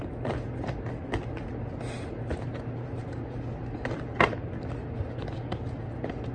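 Tarot cards being shuffled and handled: scattered light clicks and rustles, with one sharper snap about four and a half seconds in, over a faint steady low hum.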